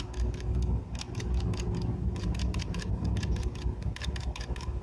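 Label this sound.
hamster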